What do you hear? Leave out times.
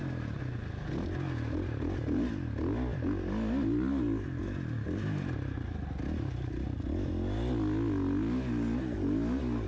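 KTM four-stroke motocross bike ridden hard, heard close up from on the bike. The engine revs rise and fall over and over as the rider opens and closes the throttle and shifts through the track's sections.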